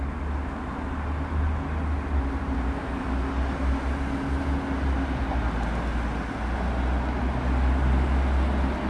one minute for this corner: Partizanska cesta 7
Maribor, Slovenia, 20 August 2012, 18:44